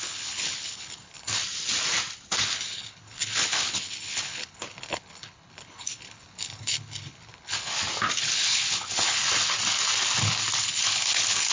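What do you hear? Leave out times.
Plastic bubble wrap crinkling and rustling as it is pulled off small boxes by hand, in stretches with short pauses and a few sharper crackles.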